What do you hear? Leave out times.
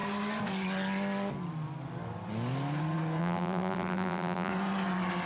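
Four-cylinder cars racing on a dirt track, their engines held at high revs.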